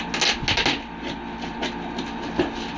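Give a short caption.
Plastic shipping wrap on a parcel crackling and snipping as it is handled and cut with scissors.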